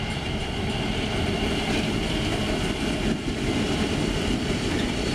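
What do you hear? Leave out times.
Pacific National 81 class diesel locomotives' horn.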